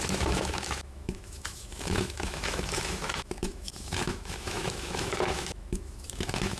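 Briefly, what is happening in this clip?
Hands squeezing and crushing blocks of dyed gym chalk, a dry crumbling crunch full of sharp crackles. It comes in repeated squeezes with short pauses between.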